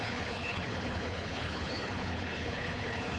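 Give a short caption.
Double-stack intermodal freight train's well cars rolling past: steel wheels running on the rails in a steady, loud noise, with faint high-pitched squeals from the wheels.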